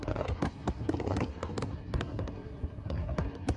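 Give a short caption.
Large aerial fireworks display: a dense, unbroken barrage of shells bursting and crackling.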